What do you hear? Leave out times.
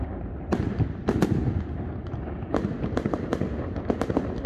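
Aerial fireworks display: a continuous run of shell bursts, bangs and crackling.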